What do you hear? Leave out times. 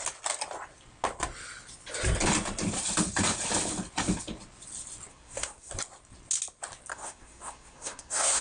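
Sports card packaging being opened and handled by hand: a plastic wrapper crinkles and tears, with cards and a small cardboard box clicking and knocking on the desk. The rustling comes and goes, louder in a few stretches.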